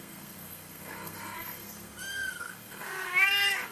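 A young kitten mewing three times in high, thin calls that rise and fall in pitch. The first is faint, and the last, about three seconds in, is the loudest.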